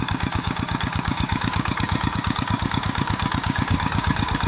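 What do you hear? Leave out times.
Single-cylinder diesel engine of a Kubota two-wheel walking tractor running steadily while it pulls a plough through the soil, a rapid, even thumping of firing strokes.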